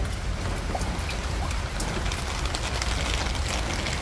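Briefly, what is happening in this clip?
Steady rain falling on a rooftop garden, many separate drops ticking on wet boards, pots and leaves over a continuous hiss, with a low rumble underneath.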